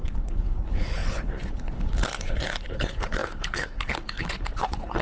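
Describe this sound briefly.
Close-up crunching and chewing of raw marinated small crabs, the shells cracking between the teeth in a dense run of crackles. Wet sounds of crabs being pulled apart in the sauce mix in.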